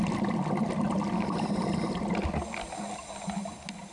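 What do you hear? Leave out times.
Scuba diver breathing underwater through a regulator.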